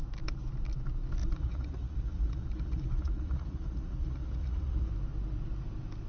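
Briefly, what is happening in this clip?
Car engine and road noise heard from inside the cabin while driving: a steady low rumble with occasional faint clicks and rattles.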